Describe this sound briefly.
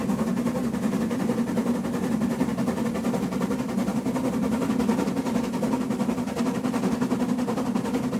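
HSB metre-gauge 2-10-2 tank steam locomotive 99 7245-6 running at speed, heard close up from the coach coupled behind it. It makes a steady, loud, fast clatter of exhaust beats and running gear over the wheel noise.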